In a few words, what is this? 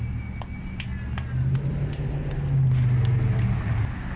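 traffic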